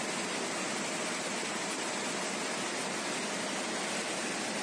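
A steady, even hiss of noise that does not change, with no distinct sounds in it.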